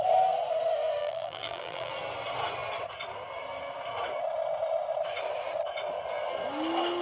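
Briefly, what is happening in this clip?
Toy RC Kobelco SK200 excavator's electric motors whirring as it swings and works its arm and bucket in mud.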